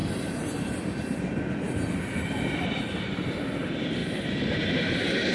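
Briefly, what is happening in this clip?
Freight cars of a BNSF manifest train (boxcars, tank cars, hoppers) rolling past: a steady rumble of wheels on rail.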